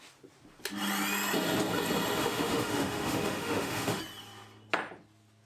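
Portable metal-cutting band saw switched on with a click about a second in, whining up to speed and running steadily for about three seconds, then winding down. A sharp knock comes near the end.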